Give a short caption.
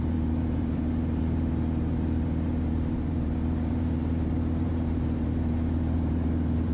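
Van's RV-7A light aircraft's piston engine and propeller droning steadily in cruise, heard from inside the cockpit, with a deep, even hum and airflow hiss.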